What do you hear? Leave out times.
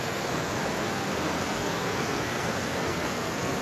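Steady rush of a waterfall and creek water running over rocks: an even, unbroken hiss with no change in level.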